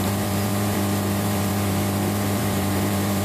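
Steady low electrical mains hum, unchanging, with nothing else heard.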